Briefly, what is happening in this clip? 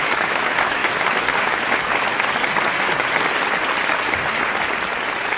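Large audience applauding.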